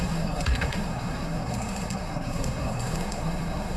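Computer keyboard being typed on: a sharp key click at the start and another a little later, then a few faint taps over quiet room tone.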